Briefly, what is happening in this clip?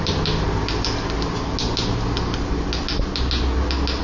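Small, sharp clicks at irregular intervals, a dozen or more, from fingers pressing and handling parts on a solderless breadboard, over a faint low steady hum.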